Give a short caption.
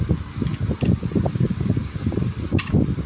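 A few sharp metallic clicks as a screwdriver is picked up off a tile floor and its tip set into a screw head in an air rifle's stock.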